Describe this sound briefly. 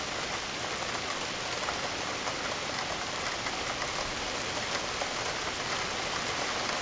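Steady rain from an added rain-sounds track.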